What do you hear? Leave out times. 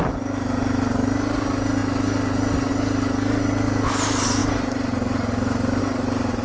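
Suzuki DR650's single-cylinder engine running steadily under the rider.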